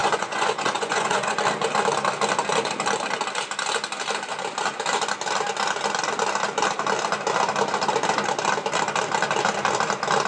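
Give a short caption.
A drag car's engine idling steadily as the car creeps up and sits staged at the starting line.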